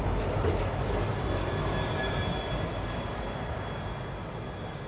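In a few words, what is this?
tram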